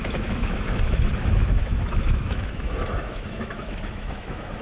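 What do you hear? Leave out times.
Mountain bike rolling fast downhill: wind rumbling on the microphone and the tyres and bike rattling over a rough track.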